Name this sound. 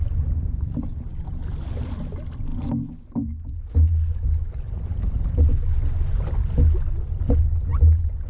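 wind noise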